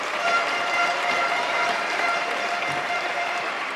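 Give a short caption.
Sounds of a badminton match in an arena hall.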